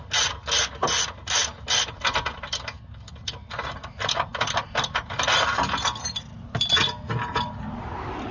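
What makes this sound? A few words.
ratchet wrench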